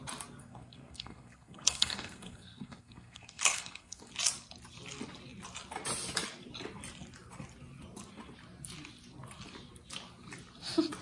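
A person chewing and gnawing meat off chicken wing bones, close to the microphone, with a few sharp mouth clicks of biting spread through.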